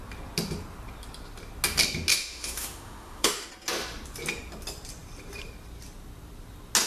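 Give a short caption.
Sharp metallic clinks and clatter from a transmission's 2-3-4-6 clutch pack as its snap ring is pried out with a pick and the steel and friction clutch plates are lifted off the clutch drum onto a steel bench.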